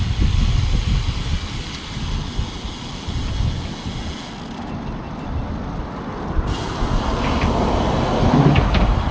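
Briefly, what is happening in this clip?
Wind buffeting the microphone of a camera on a moving bicycle: a heavy, uneven low rumble.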